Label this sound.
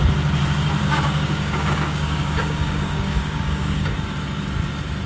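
tractor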